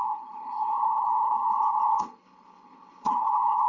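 Capehart AN/WRR-3A Navy tube receiving set giving out a steady whistle near 1 kHz, which fades briefly about half a second in. About two seconds in a sharp click cuts the tone off, and about a second later a second click brings it straight back.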